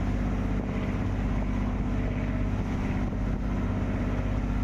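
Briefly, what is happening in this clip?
Fishing boat's engine running steadily while under way, with wind noise on the microphone.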